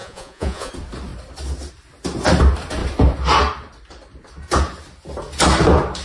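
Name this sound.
flooring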